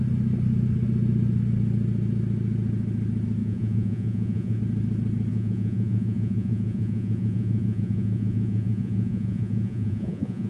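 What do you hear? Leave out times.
2014 Scion FR-S's flat-four boxer engine idling steadily through a Borla downpipe, mid-pipe and cat-back exhaust, warmed up after a cold start. The exhaust note is loud and deep and holds an even pitch with no revs.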